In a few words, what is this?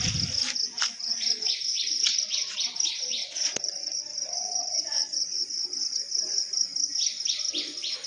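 insect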